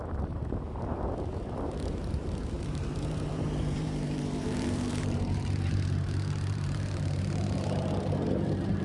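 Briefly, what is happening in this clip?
Car engine running at a steady idle, heard from inside the car.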